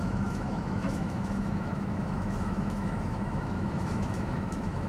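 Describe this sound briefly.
Steady running noise of an E7 series Shinkansen train heard from inside the passenger cabin: an even rumble with a constant low hum and fainter higher steady tones.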